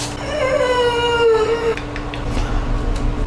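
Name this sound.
water tap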